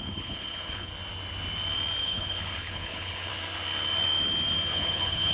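Radio-controlled model helicopter hovering low and coming in close: a steady high-pitched whine over rotor noise, growing louder as it nears.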